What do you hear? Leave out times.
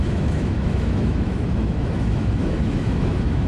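Freight cars (tank cars, covered hoppers and flatcars) rolling past close by. Their steel wheels make a loud, steady rumble on the rails, with scattered sharp clicks and clanks.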